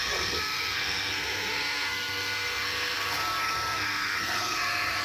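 Electric hair clippers running with a steady buzz as they trim short hair at the back of the head and neck, cutting off abruptly at the very end.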